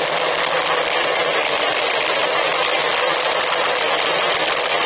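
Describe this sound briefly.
Electric motors and propellers of an FPV drone heard close through its onboard camera's microphone.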